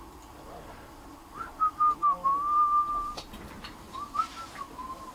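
A person whistling softly: a few short notes stepping in pitch, then one note held for about a second, followed by a few fainter notes near the end.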